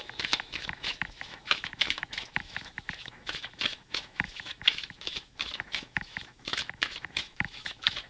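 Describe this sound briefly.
A deck of tarot cards being shuffled by hand: a quick, irregular run of soft clicks as the cards slide and strike against each other.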